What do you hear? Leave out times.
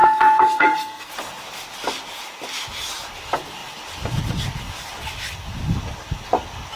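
Paintbrushes working over a wooden railing, with scattered small knocks and scrapes.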